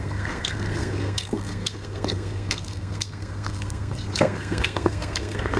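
Eating by hand: wet chewing and lip smacks, with fingers working rice and meat on the plates, heard as a string of small irregular clicks and smacks over a steady low hum.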